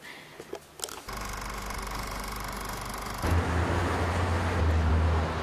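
A few faint clicks, then from about a second and a half in the steady low rumble of street traffic, which gets louder and deeper a little past midway.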